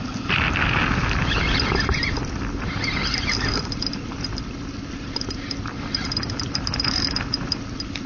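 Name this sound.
fishing reel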